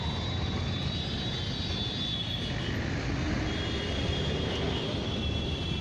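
Steady rumble of road traffic, with a faint high whine that comes and goes above it.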